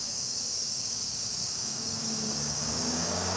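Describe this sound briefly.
Steady high-pitched drone of cicadas singing.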